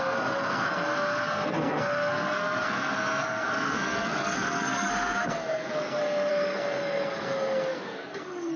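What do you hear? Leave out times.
SHARP EC-KP7F-A canister vacuum cleaner running with a thin cotton dress sucked into its nozzle, its motor whine wavering in pitch, with brief bursts of fabric flapping and rustling in the airflow.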